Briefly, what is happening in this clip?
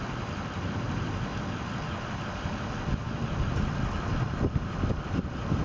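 Steady hiss of rain falling during a summer thunderstorm.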